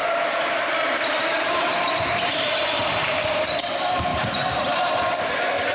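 Basketball game play in a large gym hall: the ball bouncing on the wooden court, a cluster of thuds about three and a half seconds in, with short high shoe squeaks from players running, over a steady hum.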